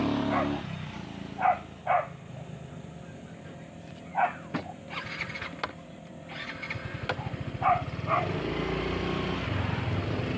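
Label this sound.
dog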